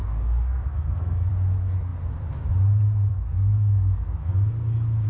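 A car engine idling with a low, steady rumble that gets a little louder about two and a half seconds in.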